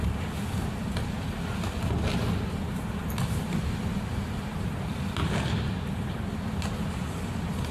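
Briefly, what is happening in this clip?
Aikido breakfalls on tatami mats.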